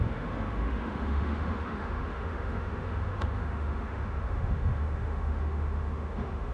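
Steady wind noise on the microphone with a low rumble, and a single faint click about three seconds in.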